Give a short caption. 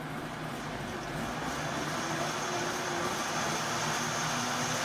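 High-powered countertop blender blending soaked oats and water into oat milk.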